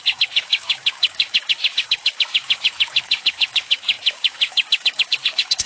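A kapas tembak, a bulbul, calls in a rapid, even run of short high notes at about eight a second. A brief hiss joins in near the end.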